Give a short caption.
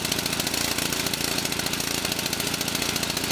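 Honda GC160 single-cylinder 5 hp engine on a rototiller, just pull-started and running at a steady speed with an even firing beat. This engine stalls out after half a minute or so; here it is still running smoothly.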